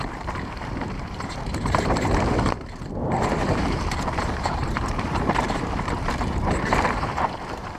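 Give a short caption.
Mountain bike descending a rough dirt downhill track at speed: tyres rushing and crunching over loose dirt and rocks, with the bike rattling and knocking over the bumps.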